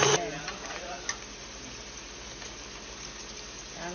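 A KitchenAid stand mixer's motor beating fish paste cuts off abruptly just under half a second in. Then comes a quieter steady sizzle of mackerel fish cakes shallow-frying in oil, with a single sharp click about a second later.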